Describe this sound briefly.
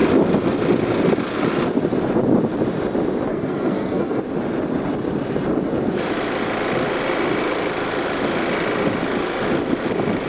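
Small 9.9 hp outboard motor idling steadily.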